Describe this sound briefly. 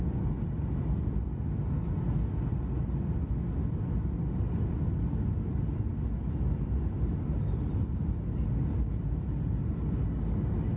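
Jet airliner cabin noise during the approach and landing: a loud, steady rumble of engines and airflow heard from inside the cabin.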